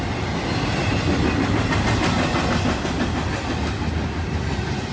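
Intermodal freight cars rolling past on the rails: a steady rumble of steel wheels, with a run of rapid clicking over rail joints about two seconds in.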